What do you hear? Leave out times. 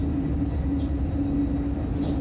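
Steady running noise inside a locomotive's cab while it travels on its own without wagons: a constant deep rumble with a steady hum over it and a few faint clicks.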